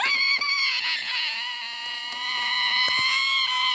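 A girl's long, loud, high-pitched scream, rising quickly at the start and then held nearly steady on one pitch.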